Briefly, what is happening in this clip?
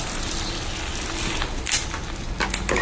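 Dry red lentils pouring from a plastic bag into a plastic measuring cup: a faint, steady patter of grains.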